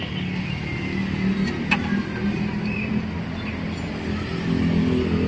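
A motor vehicle engine running close by, with a steady low hum that grows louder over the last couple of seconds. A single light clink comes about one and a half seconds in.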